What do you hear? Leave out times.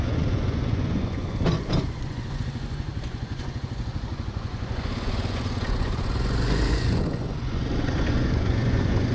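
Kawasaki dirt bike engine running under way, its note rising and falling with the throttle.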